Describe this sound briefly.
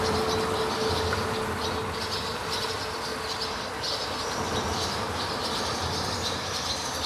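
Steady engine rumble with a constant droning hum, with no change in level.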